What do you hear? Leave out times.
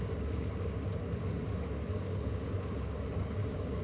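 Steady low mechanical hum of a kitchen fan over the cooking pot.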